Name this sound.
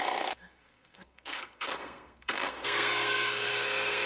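table saw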